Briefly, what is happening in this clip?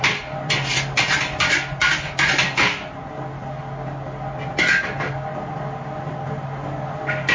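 Metal wok spatula scraping and clanking against a carbon-steel wok: a quick run of strokes.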